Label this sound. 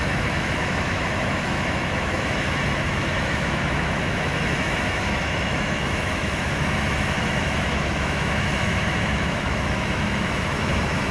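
excavator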